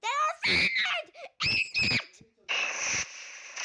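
A high-pitched voice making about three short wordless cries that glide up and down in pitch, followed by a steady hiss.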